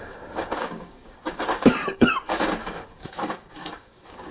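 A person coughing twice in quick succession about two seconds in, amid faint clicks of pipe fittings being handled.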